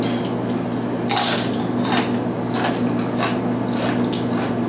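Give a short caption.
Spicy Doritos tortilla chips being bitten and chewed: a scattering of short, sharp crunches at irregular intervals, over a steady low hum.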